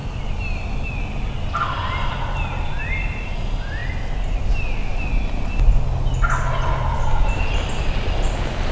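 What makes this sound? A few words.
turkey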